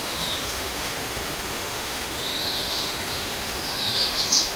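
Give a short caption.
Outdoor ambience.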